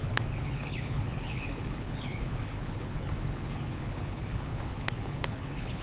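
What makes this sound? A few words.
rain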